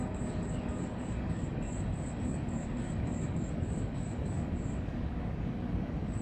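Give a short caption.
Freight train cars, tank cars and covered hoppers, rolling steadily across a steel railroad bridge. The rolling noise is loud and continuous.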